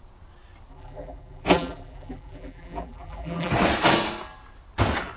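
Gear being handled and shifted about in a small fishing boat: a sharp knock, a longer scraping shuffle, then another knock.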